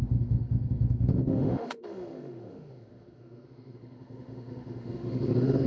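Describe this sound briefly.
Honda VTR1000's 90-degree V-twin running through a Lextek OP1 aftermarket silencer. It idles with a couple of quick throttle blips.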